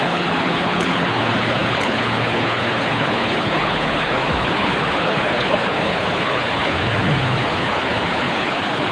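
Rushing water of a rocky mountain stream, its rapids and waterfall making a steady, even rush.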